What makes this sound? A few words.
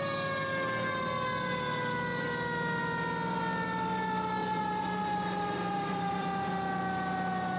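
siren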